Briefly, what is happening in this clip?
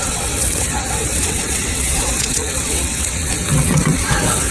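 Food sizzling on a hot pan or grill, a steady hiss with scattered sharp crackles and a few soft low thuds.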